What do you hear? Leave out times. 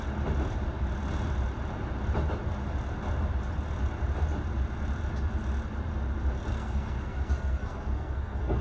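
Diesel railcar running along the line, heard from inside the cab: a steady low engine rumble with the noise of the wheels on the rails.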